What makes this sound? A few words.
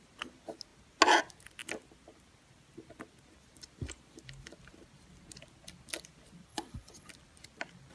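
detergent pod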